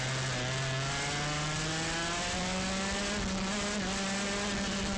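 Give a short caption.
125cc two-stroke kart engine running hard and loud right by the microphone.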